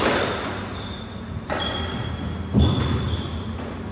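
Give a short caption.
Squash rally: a squash ball struck by rackets and smacking off the court walls, each hit ringing in the hall, with athletic shoes squeaking on the wooden floor between shots.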